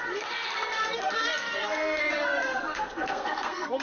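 A group of children chattering and calling out at once, many overlapping voices.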